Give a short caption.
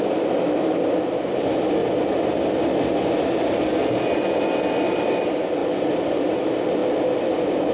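A small propeller aerobatic plane's piston engine runs with a steady low hum.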